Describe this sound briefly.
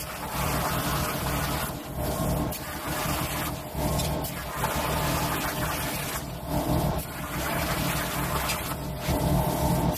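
CNC plasma torch cutting 14-gauge hot-rolled steel sheet.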